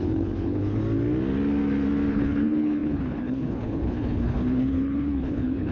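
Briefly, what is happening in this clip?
Dirt bike engine under way, its pitch climbing and dropping again and again as the throttle is opened and closed.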